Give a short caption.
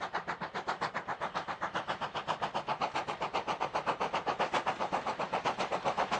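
GWR Large Prairie 2-6-2 tank locomotive 4144 working hard under steam.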